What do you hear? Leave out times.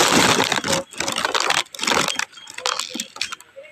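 Leaves and twigs of a katuday (Sesbania grandiflora) tree rustling and crackling as its pink flowers are picked by hand, in irregular scrapes and small snaps.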